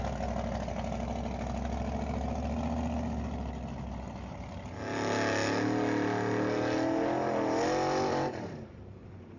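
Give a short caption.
Lifted mud trucks' engines revving hard at full throttle while ploughing through deep mud.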